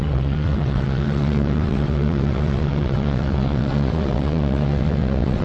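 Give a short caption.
Motorcycle engine running steadily at speed, with wind noise, recorded by a camera on the moving bike.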